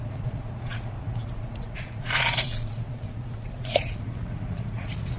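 A tortoise biting into celery stalks: a few separate crisp crunches, the longest about two seconds in and a short sharp snap at about four seconds, over a low steady hum.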